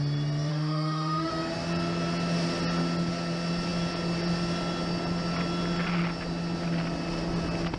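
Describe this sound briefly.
Kawasaki Ultra 300X jet ski's supercharged four-cylinder engine accelerating from a standstill.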